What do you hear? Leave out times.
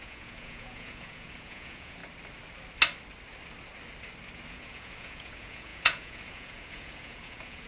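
A short starter tapping a small brass rod held against the edge of a flintlock's gunflint.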